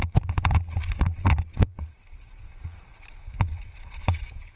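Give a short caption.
Downhill mountain bike ridden fast over a rocky trail: a constant low wind rumble on the helmet camera's microphone, with bursts of rattling and knocking as the bike hits rocks.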